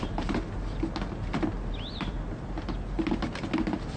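Scattered light taps and knocks of footsteps and movement on a floor, irregular and uneven. A bird gives one short chirp about halfway through.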